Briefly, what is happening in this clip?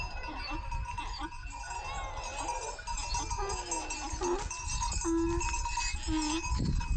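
Goats bleating in a herd, short wavering calls.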